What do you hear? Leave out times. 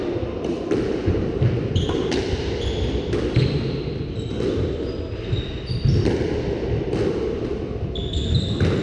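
Squash rally: the ball struck by racquets and smacking off the court walls again and again, each hit echoing in the court, with shoes squeaking on the wooden floor.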